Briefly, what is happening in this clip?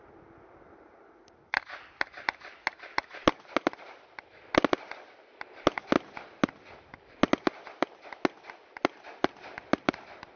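Ghengis category 4 firework cake firing.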